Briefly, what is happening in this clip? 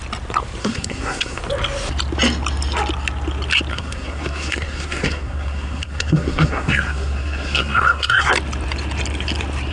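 Eating sounds: chewing and slurping seafood ramen, with chopsticks and tongs clicking against metal plates and the pan, and a few short hums of enjoyment from the eaters. A steady low hum runs underneath.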